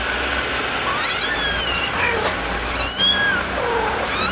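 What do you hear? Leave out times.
Young kittens mewing: about a dozen short, high-pitched cries that rise and fall, some overlapping, with a few lower calls in between.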